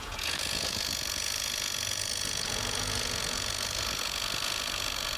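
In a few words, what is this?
control dial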